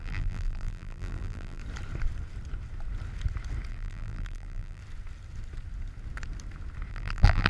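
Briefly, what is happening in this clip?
Mountain bike ridden through snow in a storm: a steady low wind rumble on the camera's microphone with clicks, knocks and rattles from the bike.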